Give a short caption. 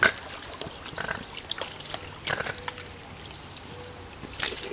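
Cairn terrier moving through shallow pond water and leaf litter with a freshly caught fish: a handful of short, sudden splashes and rustles.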